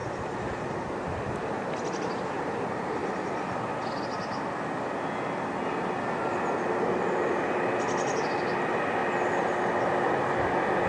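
A diesel locomotive hauling a train approaching at a distance: a steady engine drone that slowly grows louder as the train draws nearer. Birds chirp briefly a few times.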